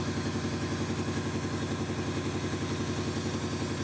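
Subaru Legacy rally car's flat-four boxer engine idling, with a steady, even pulse.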